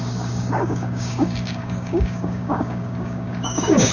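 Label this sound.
puppy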